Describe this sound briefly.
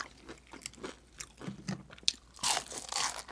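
Crisp deep-fried chicken skin being bitten and chewed close to the microphone: several bouts of loud crunching, with quieter chewing between them.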